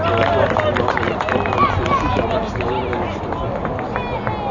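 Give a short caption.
Rugby players calling and shouting to one another on the pitch, several distant voices overlapping.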